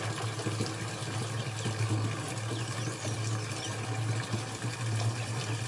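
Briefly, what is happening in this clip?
A thin stream of water from a tap spout pouring steadily into the narrow neck of a metal water jug, splashing as the jug fills.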